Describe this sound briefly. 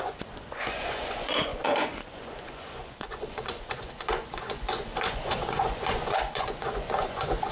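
Metal clicks and clinks from loosening and unthreading the arbor bolt and washer on a miter saw's blade arbor.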